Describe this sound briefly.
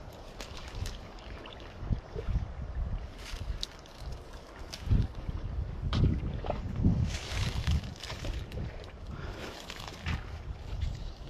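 Footsteps swishing and crunching through dense marsh grass and brush.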